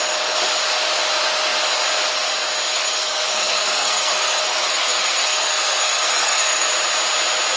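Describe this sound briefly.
Dyson cylinder vacuum cleaner switched on.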